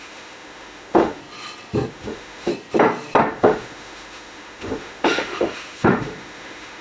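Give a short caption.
Wooden rolling pin rolling roti dough on a countertop: irregular sharp wooden knocks, some in quick runs of two or three.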